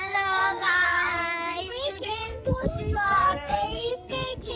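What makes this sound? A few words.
children singing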